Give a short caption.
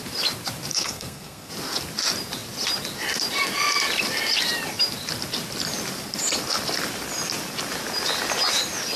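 Tibetan mastiff puppies scrambling over stone paving and tiles, making scattered scratches and taps, with small birds chirping in the background.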